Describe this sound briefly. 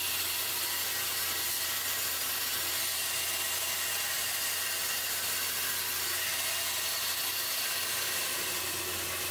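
Belt grinder grinding a steel blank cut from a saw blade, pressed against the abrasive belt to shape it to a marked outline: a steady harsh hiss over the motor's hum.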